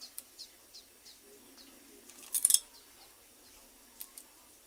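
Scissors snipping through a plant's roots: a quick cluster of snips about two and a half seconds in, then a couple of single faint clicks.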